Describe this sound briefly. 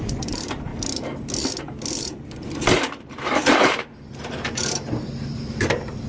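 Steel tie-down chains clinking and clanking against each other and the trailer's deck.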